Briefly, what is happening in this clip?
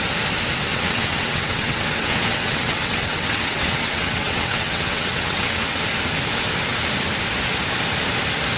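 Large waterfall on the Genesee River.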